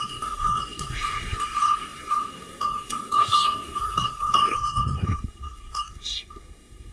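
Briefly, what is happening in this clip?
Bells worn by a flock of sheep clinking continuously as the animals move through scrub, with rustling from the flock.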